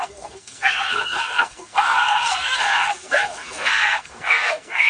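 A rapid series of high-pitched screams in short bursts, some brief and some held for about a second.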